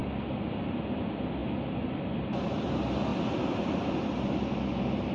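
JCB backhoe loader's diesel engine running steadily under load while its backhoe arm digs into a hillside.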